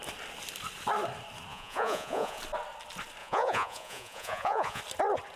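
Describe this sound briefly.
A squirrel dog barking treed.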